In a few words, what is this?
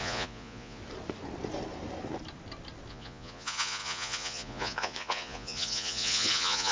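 rain and frying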